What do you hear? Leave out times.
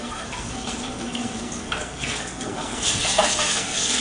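Water running from a kitchen tap into a stainless steel sink while a cup is washed by hand, with small knocks of the dishes.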